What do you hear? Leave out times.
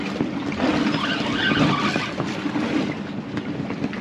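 Wind and water noise on a small fishing boat, over a steady low hum.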